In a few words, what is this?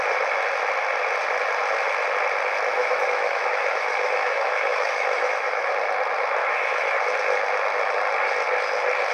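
radio static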